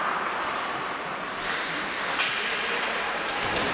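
Steady, even din of an ice hockey game in an indoor rink, with a few sharp knocks through it, about three in all.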